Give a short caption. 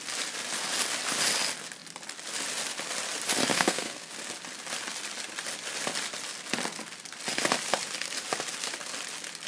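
Inflatable plastic air-pillow packaging being handled: continuous crinkling and rustling of the thin film, with occasional sharper crackles.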